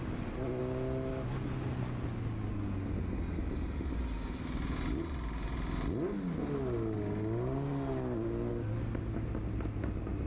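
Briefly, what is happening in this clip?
Kawasaki Z900's inline-four engine pulling hard through the gears: the pitch climbs steadily.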